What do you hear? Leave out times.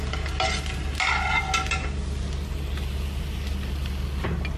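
Metal spatula knocking and scraping against the pan and plate as fried eggs are lifted and laid on bagel halves.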